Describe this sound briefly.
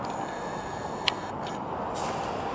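Steady outdoor background noise.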